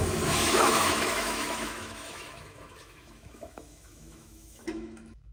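Public-restroom toilet flushing: a sudden loud rush of water that fades away over about three seconds, with a sharp click about four and a half seconds in.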